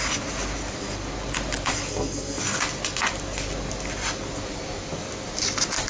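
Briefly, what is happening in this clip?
Comic book pages being turned and pressed flat by hand.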